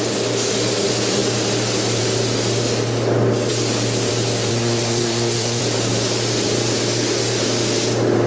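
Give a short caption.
Compressed-air hiss of a gravity-feed spray gun spraying paint.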